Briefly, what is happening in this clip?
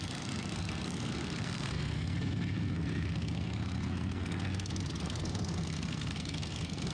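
A procession of motorcycles, mostly Harley-Davidson V-twins, riding past one after another, their engines rumbling steadily and rising and falling in pitch as riders rev and go by. Crowd chatter runs underneath.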